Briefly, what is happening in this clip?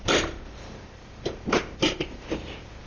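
Scattered light clicks and knocks of a hard plastic 3D-printed arrow holder and an arrow being handled and fitted against a wall.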